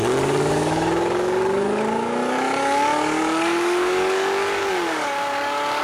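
Car engine accelerating, its pitch rising steadily for about five seconds, then dropping as it changes up a gear and running on at a steady pitch.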